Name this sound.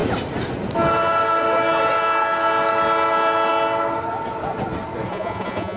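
train whistle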